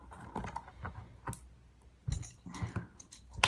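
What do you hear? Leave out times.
Fingernails picking and scratching at the security label sticker on a plastic DVD case, with sharp clicks and taps as the case is handled.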